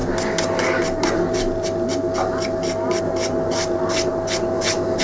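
Stiff flat paintbrush dry-brushing across the ridged plastic of a yoghurt pot, a short scratchy stroke about three to four times a second. A steady hum comes in just after the start.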